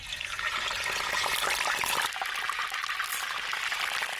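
Raw chicken pieces going into hot oil in a cast-iron pan: the oil bursts into loud sizzling and crackling at once, then settles about halfway through into a steadier, slightly quieter sizzle as the chicken fries.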